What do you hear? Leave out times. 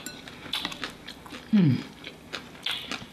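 Chewing and biting on crunchy fried chicken wings: many small crisp crackles and crunches at an irregular pace.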